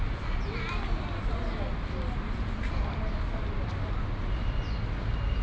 新瓦屋客家文化保存區, Zhubei City - In the small square
In the small square, Traffic sound, sound of the birds, Child, Footsteps